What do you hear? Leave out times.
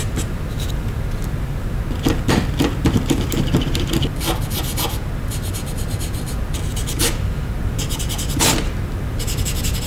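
Scratchy rubbing of paint strokes on a picture being coloured in, over a steady low hum.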